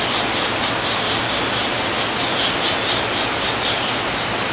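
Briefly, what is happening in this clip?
Pileated woodpecker nestlings begging.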